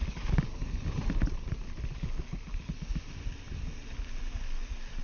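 Mountain bike riding fast down a rough dirt singletrack: a steady low rumble with many small knocks and rattles from the bike going over bumps, busiest between about a half and one and a half seconds in.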